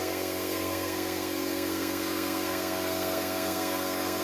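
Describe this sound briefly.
Compressed-air spray gun hissing steadily as it sprays wood polish, with the steady hum of the air compressor feeding it running underneath throughout.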